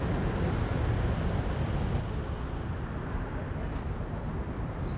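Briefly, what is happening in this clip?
Motorbike engine running as the bike rides through city traffic, under a constant rush of road noise. The engine note holds a steady pitch for long stretches.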